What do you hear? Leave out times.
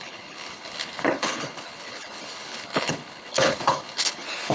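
Hand tools clinking and knocking against a metal case-splitter tool and an engine crankcase.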